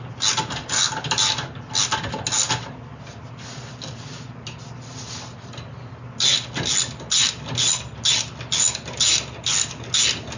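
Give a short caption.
Hand ratchet wrench swung back and forth to run down a bolt in a gear housing.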